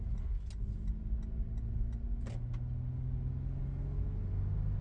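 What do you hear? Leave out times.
A motor vehicle running, with a loud, steady low rumble.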